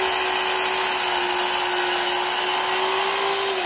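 Festool Kapex KS 120 sliding mitre saw running at full speed, a steady motor whine over the hiss of its automatically switched dust extractor. Near the end the trigger is released and the motor's pitch falls as the blade winds down.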